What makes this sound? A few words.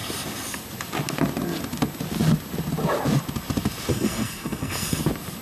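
footsteps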